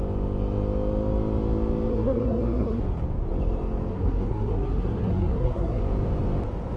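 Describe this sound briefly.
KTM 390 Duke single-cylinder engine pulling away and accelerating through the gears.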